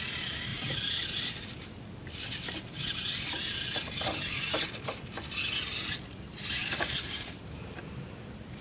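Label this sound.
RC car motor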